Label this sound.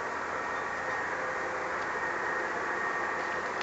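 twigs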